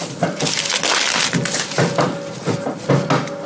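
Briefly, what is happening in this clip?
Papery husk leaves of a strawberry popcorn cob crackling and tearing as they are peeled off by hand, in irregular bursts of rustling.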